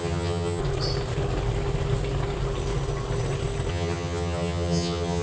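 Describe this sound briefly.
Thick sauce simmering and bubbling in a wok as squid is stirred through it with a spatula, over a steady low hum.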